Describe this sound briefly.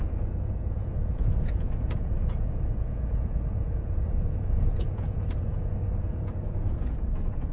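Volvo FH truck driving at a steady pace: its diesel engine drones low under road noise, with scattered light knocks and rattles throughout.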